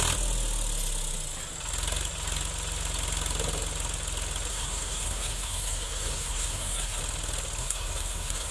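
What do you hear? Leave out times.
Sonalika tractor's diesel engine running hard under load as it tries to drag a loaded trolley out of deep sand.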